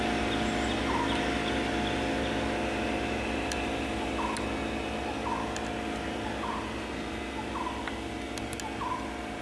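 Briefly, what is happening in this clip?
Vehicle engine idling steadily and slowly fading away.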